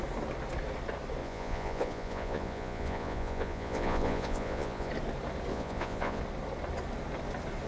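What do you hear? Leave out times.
Jeep Wrangler Rubicon crawling slowly over a rocky trail.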